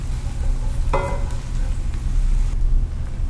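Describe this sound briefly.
Food sizzling and frying in a pan, stirred now and then, with three sharp ringing clinks against the pan.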